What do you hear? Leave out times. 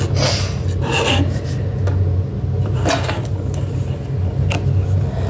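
Plastic LEGO pieces clicking and rattling as they are handled and pressed together, in scattered sharp clicks throughout.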